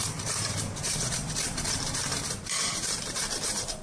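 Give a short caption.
Boiled beetroot rubbed against a flat stainless-steel grater in quick, even rasping strokes.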